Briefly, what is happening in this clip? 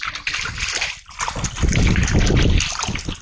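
Fish thrashing in a net in shallow water, irregular sloshing and splashing.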